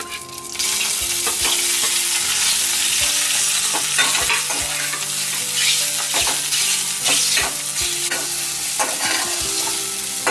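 Steamed rice-flour balls sizzling in hot seasoning oil with curry leaves and chillies, the sizzle rising sharply about half a second in as they go into the pan. A perforated steel ladle stirs them, clinking and scraping against the metal pan.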